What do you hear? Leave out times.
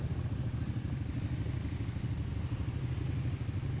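ATV (quad bike) engine running under throttle, heard from on the machine, with a steady mechanical drone.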